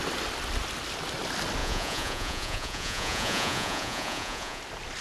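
Small waves of the Sea of Azov breaking and washing up a shallow sandy shore, with wind rumbling on the microphone.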